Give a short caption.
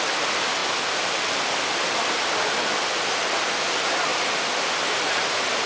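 A small waterfall rushing steadily over rocks: an even, unbroken roar of falling water.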